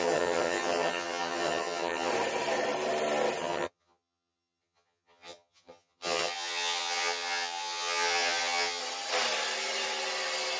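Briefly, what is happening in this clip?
Electric jigsaw cutting through the sheet-steel wall of an ammo can in two runs.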